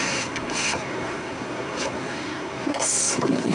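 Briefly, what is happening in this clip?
Sheets of patterned paper and black cardstock being handled and pressed together by hand: scattered rustles, light taps and clicks.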